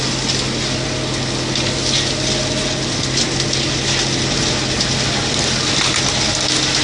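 Caterpillar M313C wheeled excavator's engine running steadily while its Woodcracker splitting head works the logs, with wood cracking and splintering in scattered snaps and a louder burst of cracks about five and a half seconds in.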